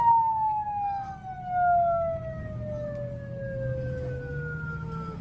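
A siren fitted to a custom Hummer H2 sounds one long tone falling steadily in pitch and cuts off near the end. Underneath it the Hummer's V8 engine runs low as the truck pulls away.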